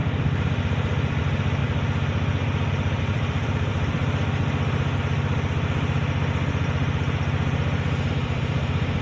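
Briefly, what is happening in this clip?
Small boat's engine running steadily at an even speed, heard from on board.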